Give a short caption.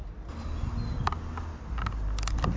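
Scattered clicks, knocks and rattles of gloved hands and a screwdriver working on a plastic outdoor junction box and its wiring, over a low rumble that comes and goes.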